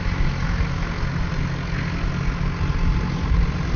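Tractor engine running steadily as a low hum, heard from some distance.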